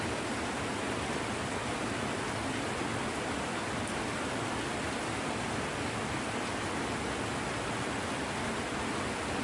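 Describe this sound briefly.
Heavy rain falling in a steady downpour, an even unbroken rush of water.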